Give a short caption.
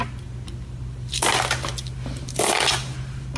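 Lincoln pennies clicking and clinking against each other and a wooden tabletop in many short, irregular clusters as they are handled and gathered up.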